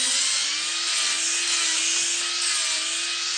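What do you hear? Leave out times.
Angle grinder fitted with a sanding disc sanding a wooden board, its motor whine dipping in pitch each time it is pressed into the wood.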